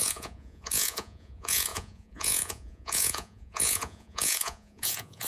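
Ratchet wrench worked back and forth on the forcing bolt of a harmonic balancer puller, a short burst of ratchet clicks about every three-quarters of a second, as the crank pulley is drawn off a 5.3 LS engine.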